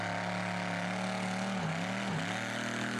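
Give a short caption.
Lifted mud truck's engine held at high revs as it runs across a dirt course.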